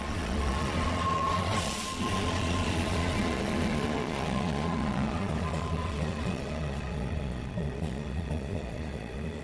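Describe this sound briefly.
A Class 66 diesel locomotive passes.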